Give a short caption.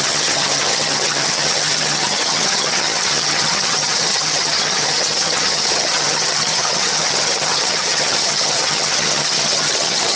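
Steady rush of water pouring and splashing into a koi pond, aerating the surface into bubbles and foam, with a faint steady hum underneath.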